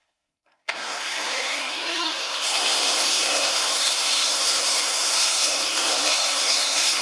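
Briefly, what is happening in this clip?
A DeWalt miter saw finishes a cut through a wooden block, and its sound dies away as a fading ring.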